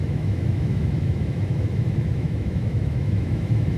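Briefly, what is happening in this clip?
Steady cabin noise of a Boeing 747-8i descending: a low rumble from its GEnx engines and the airflow past the fuselage, heard from a window seat over the wing, with faint steady whining tones above it.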